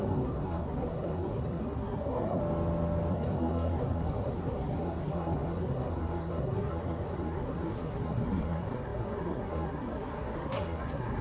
Allentown, PA, USA - North Muhlenberg Street
A recording of the traffic that is commonplace to Tilghman Street.